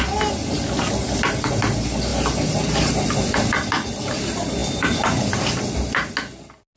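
A steel spoon stirring a thick spice paste in a small steel bowl, clicking and scraping against the metal again and again over a steady hiss. It fades out near the end.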